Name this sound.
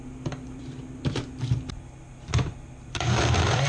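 blender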